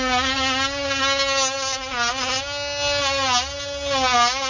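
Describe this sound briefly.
Cordless oscillating multi-tool switching on and sawing into drywall with a plunge saw blade. It makes a steady, high buzz that starts abruptly, and its pitch wavers and dips again and again as the blade bites under load.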